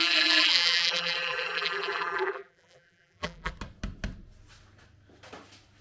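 Personal blender motor running at full speed, pureeing softened strawberries, its whine dropping in pitch about half a second in before it cuts off suddenly. Then a few sharp clicks and knocks as the plastic cup is twisted off the motor base.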